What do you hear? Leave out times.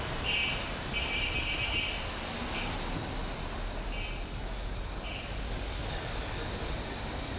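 City street traffic noise, a steady dense hum with a strong low rumble. A few short high-pitched tones cut in and out several times in the first part.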